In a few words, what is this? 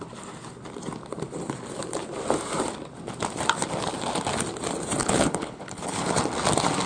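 plastic bag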